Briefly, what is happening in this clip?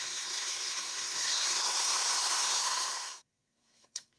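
Electric drill driving a screw into a wooden board: a short trigger burst.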